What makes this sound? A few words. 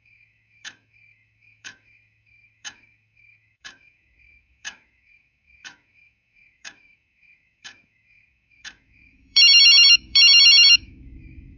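clock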